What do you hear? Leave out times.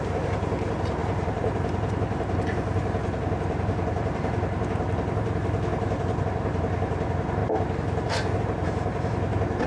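Sandpaper being worked through the wooden set-neck joint of a semi-hollow guitar body.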